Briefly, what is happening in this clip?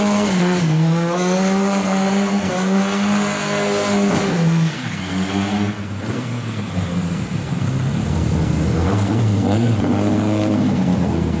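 Lada saloon doing a burnout: its four-cylinder engine held at high, steady revs while the rear tyre spins and squeals on the tarmac.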